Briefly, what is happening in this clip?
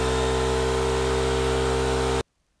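Small Powerplus portable air compressor's electric motor starting up.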